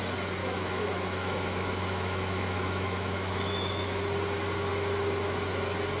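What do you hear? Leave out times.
Steady low mechanical hum with a faint, even higher tone above it, unchanging throughout.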